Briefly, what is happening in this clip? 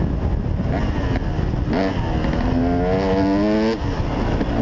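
2008 KTM 300 XC-W single-cylinder two-stroke dirt bike engine running hard under load, its pitch swinging up and down repeatedly as the throttle is worked, over a steady rush of wind and trail noise.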